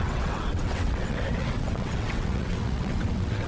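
Footsteps and handheld camera handling noise: an uneven low rumble with a few faint clicks.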